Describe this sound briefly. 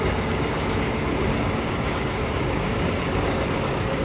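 Forklift engine idling steadily.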